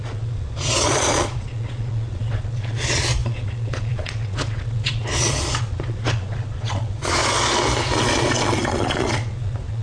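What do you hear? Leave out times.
A person slurping instant ramyun noodles and broth.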